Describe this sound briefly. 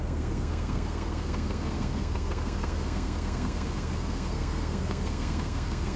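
Combine harvester running steadily.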